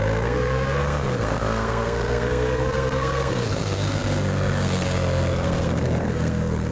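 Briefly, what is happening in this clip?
KTM 1290 Super Duke R's V-twin engine accelerating hard through the gears.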